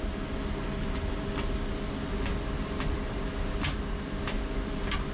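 Steady hum and whir of the refrigerator's running evaporator fans, with about eight irregular light clicks as a gloved hand works the stuck evaporator fan blade. The blade does not start: the fan motor has power but is stuck, a bad motor.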